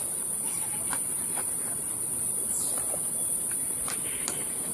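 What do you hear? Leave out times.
Steady, high-pitched drone of insects calling in the pine forest.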